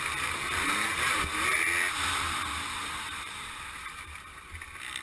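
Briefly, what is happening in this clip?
Motocross dirt bike engine being ridden hard around a dirt track.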